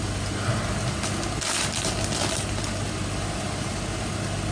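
Plastic packaging bag crinkling as it is handled: one short rustle a little under two seconds in, then a few softer ones.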